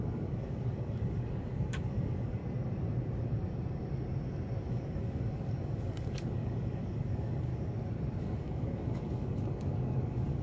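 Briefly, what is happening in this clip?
Steady cabin noise on the upper deck of an Airbus A380 in descent: a constant low drone of engines and airflow, with a few faint clicks now and then.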